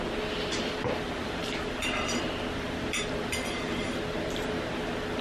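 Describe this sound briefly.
Metal fork clinking and scraping against a stoneware plate while gathering spaghetti.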